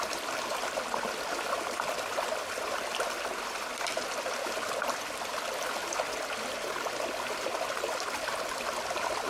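Shallow stream trickling steadily over rocks, with scattered light clicks as mussel shells are handled on the stone, the sharpest about three and a half and four and a half seconds in.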